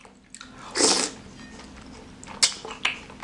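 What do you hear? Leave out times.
Close-up mouth sounds of eating spicy mie ayam chicken noodles and fried meatball: wet chewing and lip smacking.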